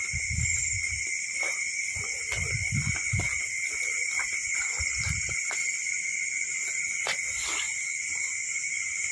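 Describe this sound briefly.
A steady chorus of crickets and other night insects: a continuous high, even drone.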